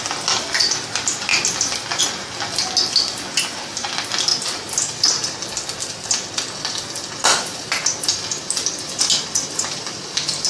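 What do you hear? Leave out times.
Batter-coated prawns deep-frying in hot oil in a kadai.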